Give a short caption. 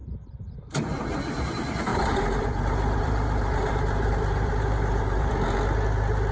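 Cold start of a Challenger tractor's diesel engine.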